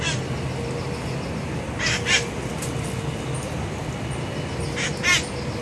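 Red-masked parakeet giving short, harsh screeching calls, a single one at the start and then quick pairs about two and a half seconds apart, over a steady low hum.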